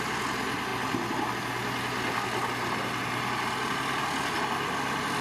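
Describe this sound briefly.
Heavy diesel earth-moving machinery running steadily.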